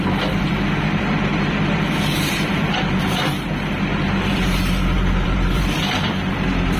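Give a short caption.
JCB backhoe loader's diesel engine running steadily as the backhoe digs, with a few sharp clanks from the bucket and arm scattered through.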